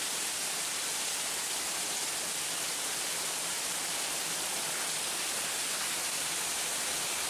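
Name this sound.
rain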